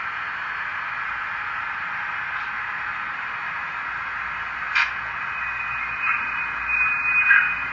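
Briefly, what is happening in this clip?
HO-scale model train of grain hoppers running steadily along the track, a continuous even hiss.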